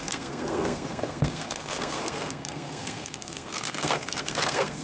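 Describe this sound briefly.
Hot hobby sealing iron rubbing in irregular strokes over plastic laminating film on a foam airplane wing, the film crinkling as it is heat-sealed down onto the foam.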